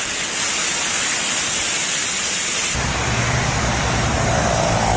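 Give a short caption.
Heavy storm rain and wind: a loud, steady hiss of pouring rain.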